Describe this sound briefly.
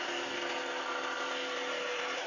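Corded Bosch jigsaw with a narrow blade sawing through a wooden board along a curved line, its motor whining steadily under the cut.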